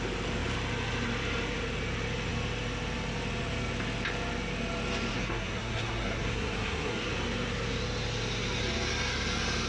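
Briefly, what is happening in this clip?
Heavy diesel engines of a Cat 340D L hydraulic excavator and a coal dump truck running steadily.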